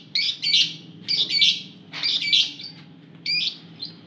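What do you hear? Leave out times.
A flock of Fischer's lovebirds chirping.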